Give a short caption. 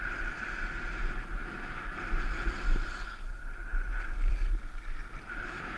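Skis sliding and carving on packed snow, with wind rushing over the camera's microphone. The noise dips a couple of times early on.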